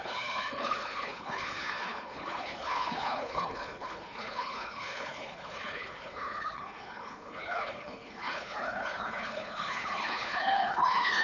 Rodez, France - La récréation
les écoliers en récréation
Schoolchildren in Recreation
May 2017